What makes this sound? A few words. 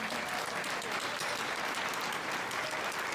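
applause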